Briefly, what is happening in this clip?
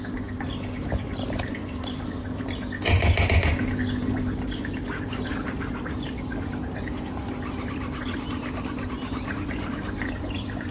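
Decorative tabletop water fountain trickling and dripping over the steady low hum of its pump.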